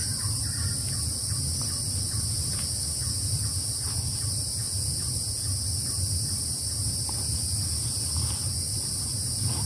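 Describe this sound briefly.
A steady high-pitched chorus of forest insects drones throughout.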